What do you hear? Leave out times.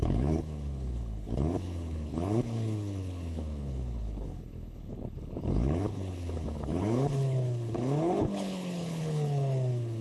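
Volkswagen Golf Mk4 GTI's 1.8-litre turbocharged four-cylinder engine free-revving through a turboback exhaust with the catalytic converter and resonator deleted: repeated quick blips that rise sharply and die away slowly, between stretches of idle.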